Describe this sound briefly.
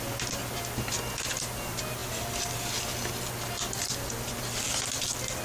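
Masking tape being peeled off a watercolour paper swatch card.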